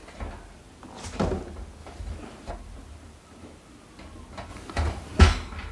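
Wire-mesh grill grate of a small portable barbecue grill being handled: scattered light knocks and rattles, with one louder knock near the end.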